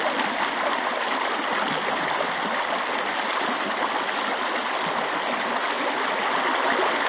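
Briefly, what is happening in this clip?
Shallow rocky creek rushing and splashing over stones, heard close to the water.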